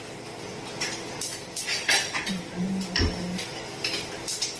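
Sharp, irregular metallic clicks and clatter from hands working the control knobs and switches of an opened-up gas range, about half a dozen of them, with a short low hum and a dull thump about three seconds in.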